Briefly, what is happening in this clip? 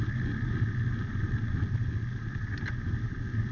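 Wind buffeting the microphone of a handlebar-mounted camera, mixed with a road bike's tyres rolling on asphalt, while coasting downhill at speed: a steady rumble throughout.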